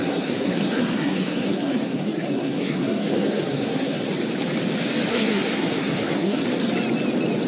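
A steady, even rushing noise like flowing water, with faint high chirps now and then.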